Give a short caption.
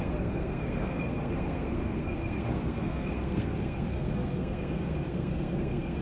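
Steady, loud jet-airliner noise: a low rumble with several steady high-pitched whines on top, unchanging throughout.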